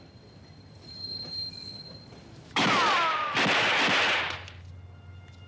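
A train rushes past close by in two loud surges about three seconds in, with a metallic wheel squeal sliding down in pitch during the first surge.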